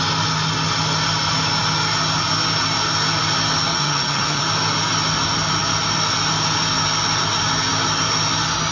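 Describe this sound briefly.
Chevrolet Duramax V8 turbo-diesel idling through a 5-inch Magnaflow exhaust with an 8-inch tip: a loud, deep, steady idle.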